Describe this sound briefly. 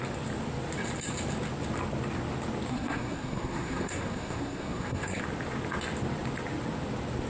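A small dog eating from its food bowl: faint, irregular clicks and crunches of chewing and of food knocking in the bowl.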